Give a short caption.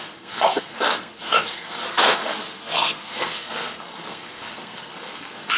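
Irregular light clicks and knocks from a flatland BMX bike being spun and balanced on a carpeted floor.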